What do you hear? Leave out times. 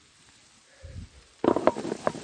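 Wooden spatula scraping and knocking against a large metal pot as frying chicken is stirred, with sizzling underneath and the pot ringing briefly at the harder knocks.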